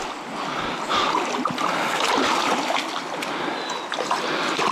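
Hooked brown trout splashing at the surface of a small stream as it is played in on the line, with the stream's water running.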